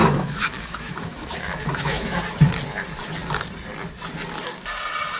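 Irregular breathy noises and knocks, the sharpest knock near two and a half seconds in. About four and a half seconds in, a steady high electric whine starts as the Woodland Mills sawmill head is driven along its track toward the log stop.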